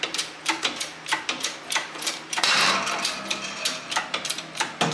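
Hand-pumped hydraulic shop press being worked to press a dry, corroded U-joint out of a driveshaft yoke. It clicks sharply in a steady rhythm of about three a second, with a louder, noisier stretch of about two seconds starting about two and a half seconds in.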